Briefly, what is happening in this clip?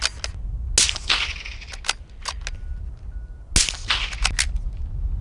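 Suppressed rimfire gunshots through a Ruger x Dead Air RXD22Ti titanium suppressor.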